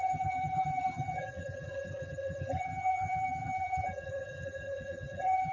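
Railway level-crossing warning alarm sounding a two-tone high-low signal, each tone held about a second and a half before switching, warning that a train is approaching. A low, uneven rumble runs beneath it.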